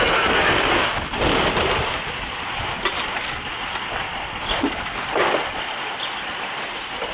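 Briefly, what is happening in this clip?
Steady outdoor background hiss with no speech.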